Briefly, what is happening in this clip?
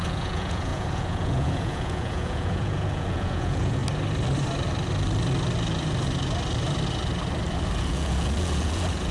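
Car engine idling steadily, a continuous low running sound without revving.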